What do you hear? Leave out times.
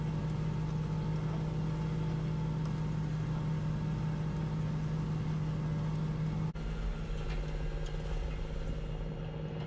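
John Deere 8530 tractor's six-cylinder diesel engine pulling a deep subsoiler under heavy load, a loud, steady drone.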